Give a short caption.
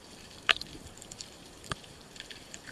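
Speargun firing underwater.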